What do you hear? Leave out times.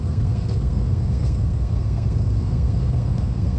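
Kanto Railway KiHa 532 diesel railcar under way, heard from inside the car: a steady low engine drone over wheel-on-rail rumble.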